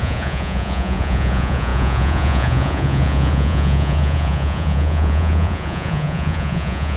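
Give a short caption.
A vehicle engine runs steadily under a constant rushing hiss of floodwater streaming across a road.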